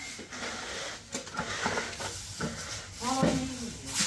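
Scattered knocks and clinks of ceramic tiles being set down and pressed into a wet mortar bed. About three and a half seconds in, a short vocal call rises and falls, and it is the loudest sound.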